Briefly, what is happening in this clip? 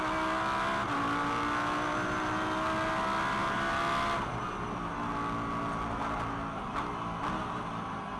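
Lamborghini Huracán GT3's V10 engine at full throttle, heard from the cockpit, rising in pitch and stepping down at each upshift.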